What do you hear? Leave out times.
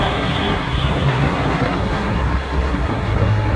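Steady low rumble of an engine running, with a hiss of background noise over it.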